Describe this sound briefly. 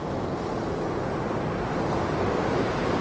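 Ocean surf washing and breaking continuously, with wind rumbling on the microphone.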